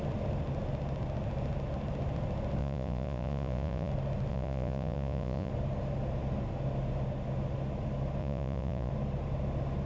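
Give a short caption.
Steady cabin drone of a Socata TB10 Tobago's four-cylinder Lycoming engine and propeller on final approach, even in pitch and level throughout.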